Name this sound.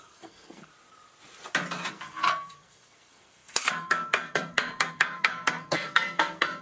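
scraping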